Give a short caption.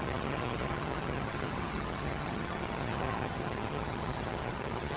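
Road traffic: motor vehicle engines running and passing.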